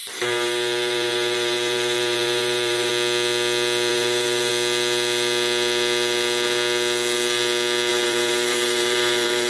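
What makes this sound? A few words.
TIG welding arc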